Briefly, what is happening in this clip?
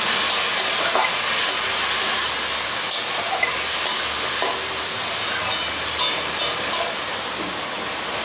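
Steamed ash gourd tipped into hot ghee and oil in an aluminium karahi.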